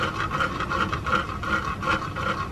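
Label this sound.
petri dish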